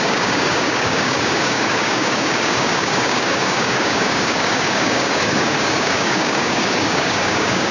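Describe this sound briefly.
River water rushing over rocks, a loud steady rush.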